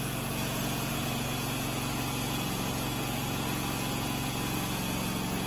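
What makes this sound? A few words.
band sawmill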